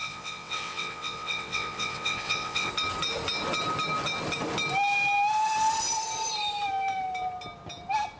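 Narrow-gauge Saxon IV K steam locomotive passing close, working with quick, even exhaust beats and a rush of steam hiss. About four and a half seconds in it gives one long blast on its steam whistle lasting some three seconds, the pitch sagging slightly before it cuts off with a short blip.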